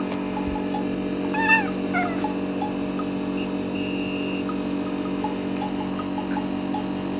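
Domestic cat giving two short meows about a second in, begging for more food.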